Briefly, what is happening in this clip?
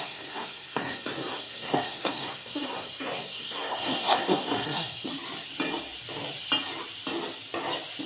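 A metal spoon scraping and stirring through sautéing onion, tomato and dried fish in a metal pot, in quick repeated strokes, over a steady sizzle of the food frying in oil.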